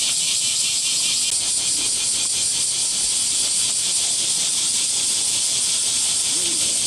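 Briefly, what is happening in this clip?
Cicadas chorusing.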